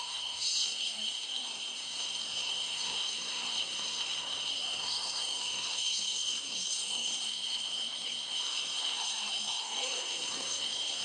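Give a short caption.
Boda brushless wall chaser running under load with a steady high whine, its blades cutting a groove into a wall.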